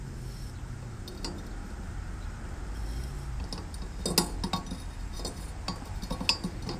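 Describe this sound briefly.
Metal clinks and taps of channel-lock pliers working on a Gravely tractor's muffler and exhaust fitting, scattered and irregular.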